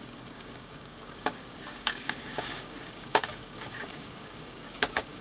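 Sharp clicks from a computer mouse and keyboard, about seven of them starting about a second in, the last two a quick pair, over a faint steady hum.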